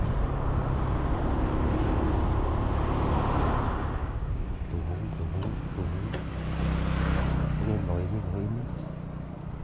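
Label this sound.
motorbike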